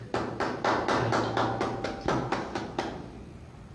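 Hand claps in a steady rhythm, about four a second, stopping about three seconds in.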